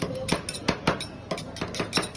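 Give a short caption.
Two metal spatulas chopping and scraping ice cream on a frozen steel ice-cream plate.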